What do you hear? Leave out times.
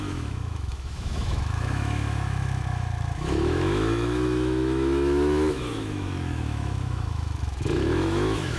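Small dirt bike engine of Colin Edwards' TTR-based "Mad Dog" mini flat-tracker, ridden hard around a dirt oval.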